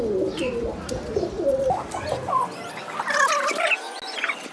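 Pigeons cooing in a low, wavering pitch, with higher, shorter chirping sounds about halfway through.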